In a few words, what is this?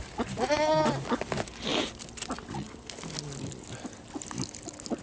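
goat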